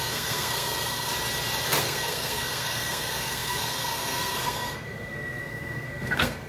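Espresso grinder running with a steady whirr that cuts off about four and a half seconds in, over the low hum of the espresso machine, followed by a single sharp knock.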